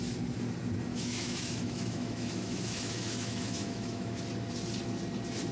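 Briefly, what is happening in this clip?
Steady low hum of a shop's room tone.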